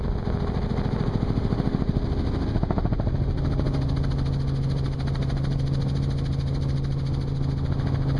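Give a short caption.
Helicopter in flight with its doors off: steady rotor and engine noise mixed with wind rushing through the open cabin.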